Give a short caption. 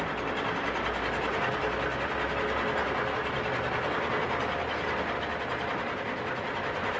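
Hard plastic wheels of a Bruder toy truck and multi-axle low-loader trailer rolling over rough pavement.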